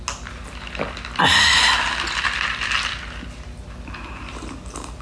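A sip of iced coffee from a glass mug of ice cubes: a sudden loud slurp about one and a half seconds in that fades over the next second and a half, with a few faint clicks around it.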